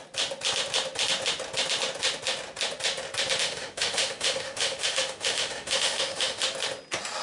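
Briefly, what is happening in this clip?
1954 Smith-Corona Super manual portable typewriter being typed on.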